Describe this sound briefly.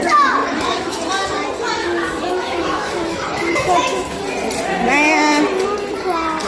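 Many young children's voices overlapping, chattering and calling out at once.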